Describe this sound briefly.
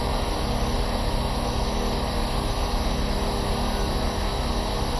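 A steady, dense low drone made of several held tones over a rumbling haze, unchanging in level.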